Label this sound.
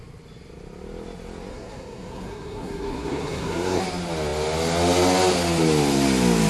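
motorcycle exhaust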